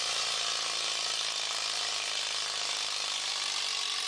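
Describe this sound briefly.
Antique tractor engine running steadily under load as it pulls a weight-transfer sled down the track.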